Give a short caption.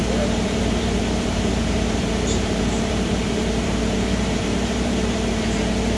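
Steady low hum.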